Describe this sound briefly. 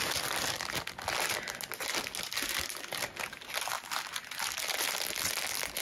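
Small plastic zip-lock bags of diamond painting drills crinkling as they are handled and gathered up, with a few short pauses.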